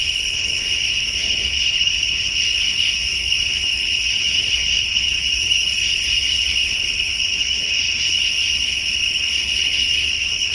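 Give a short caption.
Night insects such as crickets trilling in a continuous chorus, a high steady whine at one pitch that never breaks.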